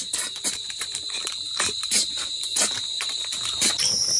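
Steady high-pitched trill of crickets, jumping to a higher pitch near the end, under irregular clicks and slurps as cooked river snails are picked off a steel plate and sucked out of their shells.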